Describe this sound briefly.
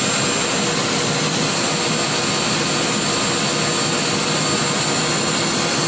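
Ninja countertop blender running at full speed, blending a thin tomato and broth sauce.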